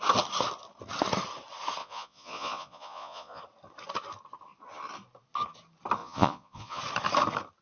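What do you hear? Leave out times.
Cardboard-and-plastic doll packaging being cut with scissors and torn open: irregular crunching, snipping, crinkling and scraping in short bursts with brief pauses.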